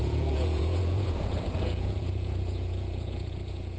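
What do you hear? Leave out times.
Motorcycle engine idling steadily at the handlebars.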